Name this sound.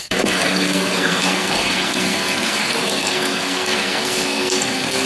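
pouring oil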